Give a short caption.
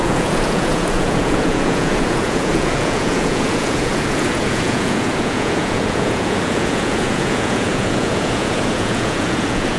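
Steady rush of a small river tumbling over a low concrete weir.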